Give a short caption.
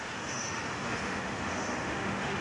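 Outdoor street ambience.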